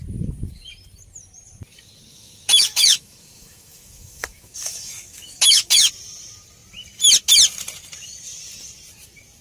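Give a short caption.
Alexandrine parakeets calling: about nine short, loud calls spread through the half minute, some in quick pairs, with fainter chatter between them.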